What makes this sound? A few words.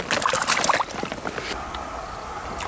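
footsteps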